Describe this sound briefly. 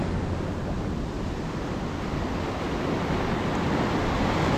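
Ocean surf breaking and washing up the beach in a steady rushing that swells and eases slowly, with wind buffeting the microphone.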